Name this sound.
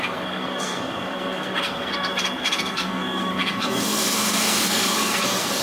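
bulbul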